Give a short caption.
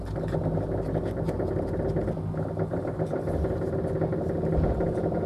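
A workshop machine's electric motor running steadily.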